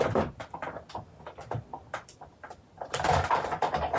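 Big Shot die-cutting machine being hand-cranked as a stack of cutting plates and a scalloped die rolls through its rollers. It gives irregular clicks and knocks: a burst at the start, sparse ticks in the middle and a louder cluster a little after three seconds. The plates are fed at a slight angle to ease the pass.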